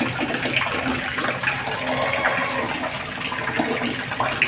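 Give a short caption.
Water rushing and splashing steadily into a concrete fish pond during a water change.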